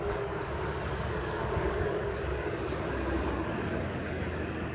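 Steady roar of dense highway traffic, cars and heavy trucks, with tyre noise and engine rumble mixed together. The low rumble grows heavier about three seconds in as trucks pass close by.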